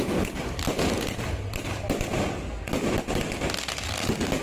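Dense barrage of fireworks going off close overhead: rapid overlapping bangs and continuous crackling, with a few louder booms standing out.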